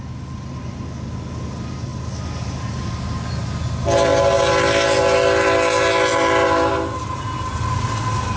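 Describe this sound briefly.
Freight train led by two Ferromex diesel locomotives approaching and passing, its multi-chime air horn sounding the grade-crossing pattern.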